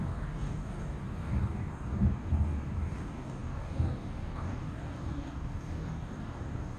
Ambiente grabado en rodaje de cortometraje Aviones de Papel. Locación: parque la castellana.
Sonido tónico: vehículos transitando, aves cantando.
Señal sonora: voces.
Equipo: Luis Miguel Cartagena Blandón, María Alejandra Flórez Espinosa, Maria Alejandra Giraldo Pareja, Santiago Madera Villegas, Mariantonia Mejía Restrepo.
Antioquia, Colombia, 3 October 2021